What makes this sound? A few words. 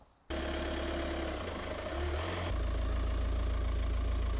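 car engine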